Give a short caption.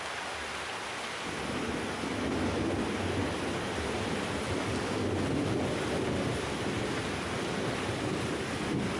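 Heavy rain falling steadily.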